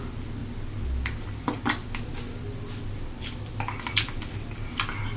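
About a dozen faint, irregular clicks and soft taps of a person signing, as hands and fingers meet and brush against each other, over a low steady hum.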